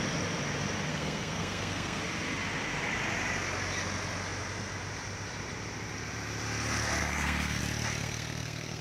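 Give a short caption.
Heavily loaded sugarcane trucks driving past one after another, their diesel engines pulling hard.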